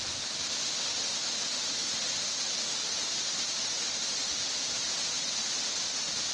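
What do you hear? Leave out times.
Waterfall pouring in a wide sheet off a limestone ledge into a plunge pool.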